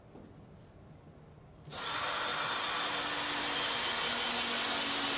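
Handheld power drill running steadily into the wooden chair frame for about four seconds. It starts suddenly about one and a half seconds in and stops at the end.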